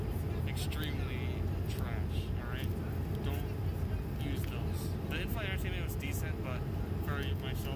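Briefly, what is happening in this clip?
Steady in-flight cabin noise of an Airbus A220-100, the low rumble of its engines and the airflow around the fuselage, with people's voices murmuring through it. Foil snack packets crinkle now and then as they are handled on the tray table.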